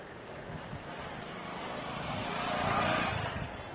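Street traffic with a motor vehicle passing close by; its engine and road noise build to their loudest about three seconds in and then fade.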